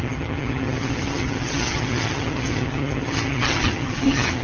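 Steady low hum of a vehicle engine idling, with a couple of brief rustles from the tie-down straps being pulled over the motorcycle in the second half.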